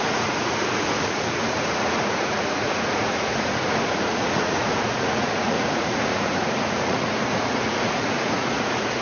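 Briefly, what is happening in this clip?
Steady, loud rushing of a watermelon seed processing line: seeds pouring off conveyor belts while the belt-type colour sorter runs, an even noise with no distinct rhythm.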